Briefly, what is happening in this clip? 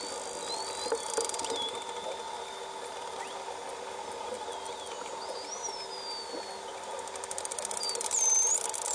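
False killer whales whistling underwater.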